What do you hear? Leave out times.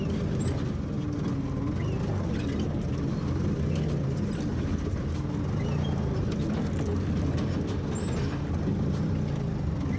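Forklift engine running loud as the machine drives, revving up and down, with frequent sharp clicks and rattles.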